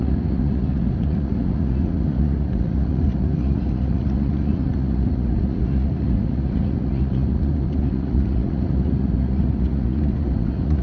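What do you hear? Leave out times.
Airliner cabin noise during the climb after takeoff: a loud, steady low rumble of engines and airflow, with a faint steady high whine.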